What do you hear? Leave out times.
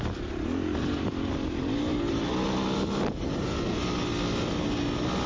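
Husqvarna dual-sport dirt bike engine running under load up a rocky desert climb, its pitch rising and falling again and again with the throttle.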